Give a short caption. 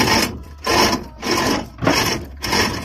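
Truck transmission being pulled off the engine and lowered on a chain hoist. Irregular scraping and rubbing strokes come first.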